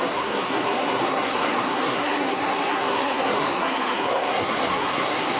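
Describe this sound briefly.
Kupfermühle 70 four-sided planer-moulder starting up.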